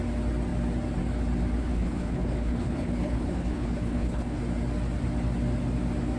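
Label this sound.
machine hum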